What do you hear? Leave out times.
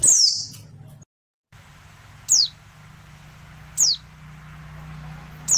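Female white-eye (pleci) giving short, high calls, each sliding quickly downward.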